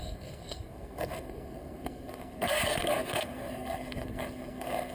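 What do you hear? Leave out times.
Footsteps and scuffing on dry leaves and dirt as a player moves through a trench.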